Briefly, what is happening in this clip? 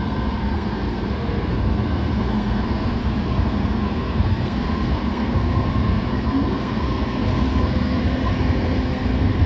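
Seibu 6000 series electric train running under power.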